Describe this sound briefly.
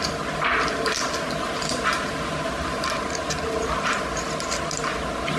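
Small plastic parts of a clockwork toy's clear engine unit being handled and fitted together by hand: irregular light clicks and scrapes.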